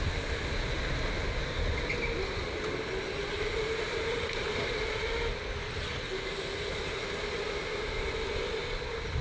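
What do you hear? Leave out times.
Electric go-kart's motor whining, its pitch rising and falling as the kart speeds up and slows through the corners, over a steady low rumble of the kart on the track.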